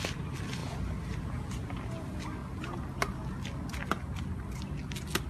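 Sharp light taps of badminton rackets striking a shuttlecock, roughly one every second or so, over a steady low outdoor rumble with faint distant voices.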